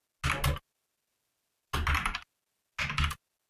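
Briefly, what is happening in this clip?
Typing on a computer keyboard: six short bursts of rapid keystrokes with pauses between them.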